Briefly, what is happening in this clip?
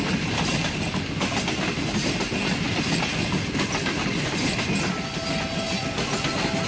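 Passenger train of Pakistan Railways passing close by behind an HGMU diesel locomotive.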